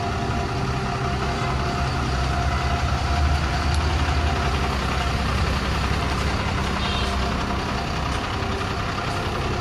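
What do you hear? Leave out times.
Heavy truck's diesel engine idling steadily.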